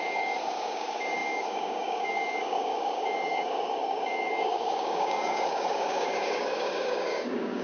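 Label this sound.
reversing alarm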